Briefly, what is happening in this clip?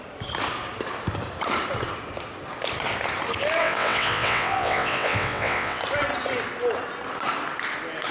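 Badminton rackets striking a shuttlecock back and forth in a long rally.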